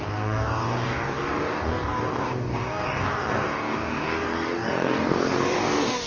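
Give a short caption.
Racing motorcycles passing one after another at speed, their engines at high revs, each engine note sliding down in pitch as the bike goes by.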